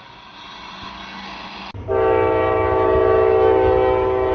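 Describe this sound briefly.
Diesel freight locomotive air horn sounding two long blasts over a steady low rumble of the train.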